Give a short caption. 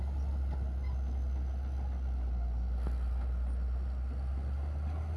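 Crawler bulldozer's diesel engine running as it pushes soil with its blade.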